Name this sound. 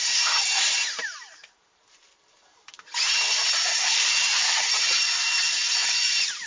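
floor sander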